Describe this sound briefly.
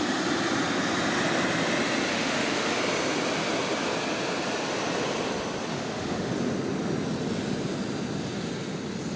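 Miniature jet turbines of a large radio-controlled Boeing 747-400 model running as it taxis: a loud steady rush with a thin, high turbine whine that wavers up and down in pitch.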